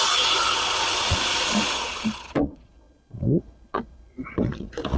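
Cordless power ratchet whirring steadily as it spins out the bolts holding the oil pump to the bottom of the engine, easing off and stopping just under two and a half seconds in. After it come a few short metallic clunks and knocks as the parts are handled, the loudest near the end.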